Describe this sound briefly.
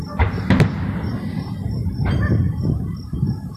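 Aerial fireworks going off.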